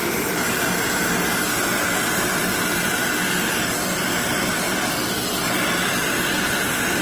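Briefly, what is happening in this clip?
Vacuum cleaner running steadily, its hose sucking gunk and debris out of a car's rain well.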